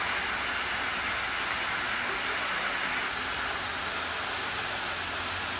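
A stepped artificial waterfall running, its water falling over stone steps in a steady, even rush.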